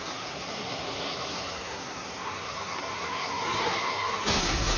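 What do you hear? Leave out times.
Road traffic noise: a steady rush of passing vehicles that swells and eases.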